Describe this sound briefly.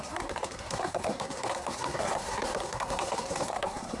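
Homemade wooden monocycle rolling on pavement: its small wooden drive gear meshes with the teeth inside the big wooden rim, giving a rapid, uneven clacking of wood on wood.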